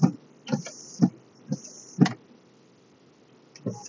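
Car windshield wipers sweeping across dry glass: a soft thunk at the end of each stroke about twice a second with a swish between, stopping a little past halfway through, then one more sweep starting near the end.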